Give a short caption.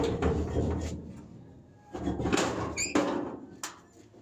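A metal door being handled and pushed open.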